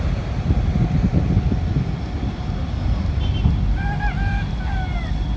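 A rooster crows once about three seconds in, its call broken into short notes with the last one falling away. A steady low rumble of wind on the microphone runs under it.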